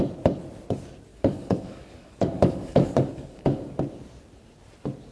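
Stylus tapping and knocking on a tablet screen while handwriting: about a dozen short, sharp taps at an uneven pace, quiet in between.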